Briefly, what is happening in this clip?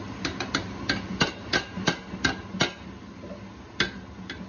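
Sharp metallic knocks on a stainless steel saucepan as cooked lentils are tipped and knocked out of it into a pan.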